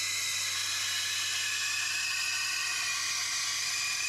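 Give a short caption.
Tormek T8 wet sharpener running while a Global chef's knife in its jig is ground against the turning wheel, with heavy grinding to take out a chip: a steady hiss of steel on the wet wheel that swells and fades as the blade moves, over the motor's low hum.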